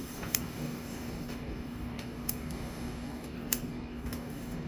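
Steady low hum with about four faint, sharp clicks of surgical scissors and forceps working in the wound as a lipoma is dissected free of its adhesions.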